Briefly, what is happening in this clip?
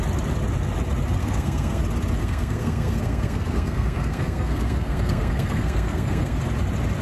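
Engines of several vintage tractors running steadily in a low rumble as they drive slowly past.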